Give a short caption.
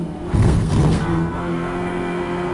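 Onboard sound of an Alfa Romeo Twin Spark four-cylinder race car engine pulling hard, its pitch climbing steadily in each gear.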